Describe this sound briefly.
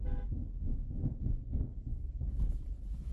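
Ford Endeavour SUV driving slowly over a steel bridge deck and rough ground, heard from inside the cabin as a steady low rumble with many small knocks.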